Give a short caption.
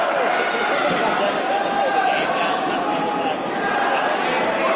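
Many voices talking at once, overlapping and indistinct in a large gymnasium, with occasional rubber dodgeballs bouncing on the court floor.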